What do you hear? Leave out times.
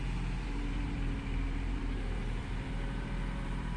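Komatsu PC30 mini excavator's diesel engine running steadily while it works, with a few sharp metallic clanks now and then.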